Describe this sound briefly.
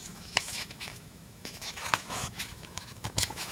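Pages of a picture book being turned by hand: faint paper rustling in several short bursts, with a few light clicks.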